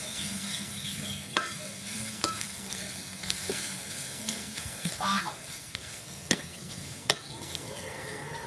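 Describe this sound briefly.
Julienned ginger and garlic sizzling in hot oil in an aluminium wok, stir-fried with a metal spatula that scrapes and knocks against the pan.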